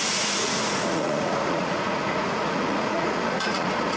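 Garbage truck working: a loud hiss of released air that fades out within the first second, over a steady engine hum, then a quick run of sharp metal clanks about three and a half seconds in.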